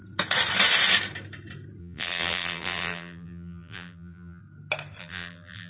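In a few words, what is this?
skewers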